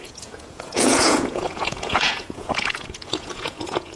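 Close-miked eating sounds of thick spicy fried rice noodles: soft wet chewing and small mouth clicks, with a short, loud, noisy burst about a second in and a sharp click a little after two seconds.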